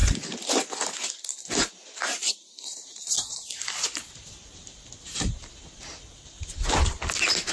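Glossy slime being squished, pressed and stretched by hand, giving irregular sticky clicks and pops with a few soft low thumps. The sounds pause for a moment in the middle, then come thicker near the end.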